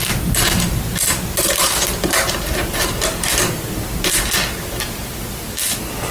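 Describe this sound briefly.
Small plastic Lego pieces clicking and rattling as they are picked up, sorted and handled on a tabletop: irregular sharp clicks.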